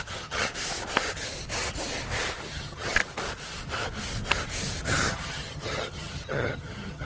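Hands, arms and clothing scraping and rubbing against a rough concrete pole in quick repeated strokes, about four or five a second, while someone tries to climb it. There are a few sharp clicks among the strokes.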